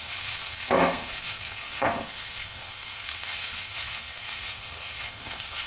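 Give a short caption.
Chicken and vegetables sizzling steadily in a wok over high heat, with three sharp knocks as the pan is shaken and tossed on the burner.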